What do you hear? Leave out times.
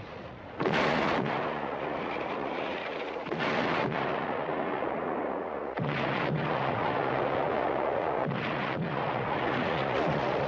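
Artillery shells exploding in a barrage.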